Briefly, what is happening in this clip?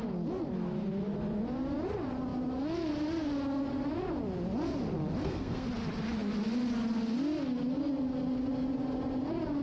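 An 8-inch FPV freestyle quadcopter's Hyperlite 2807.5 motors spinning two-blade 8x4.5 props, heard through the onboard GoPro as a loud, steady buzzing hum. The pitch jumps up and dips many times as the throttle is punched and backed off.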